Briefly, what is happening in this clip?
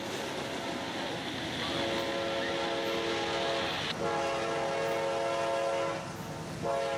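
CSX freight diesel locomotive's air horn blowing a chord of several notes in long blasts, over the rumble and clatter of rolling rail cars.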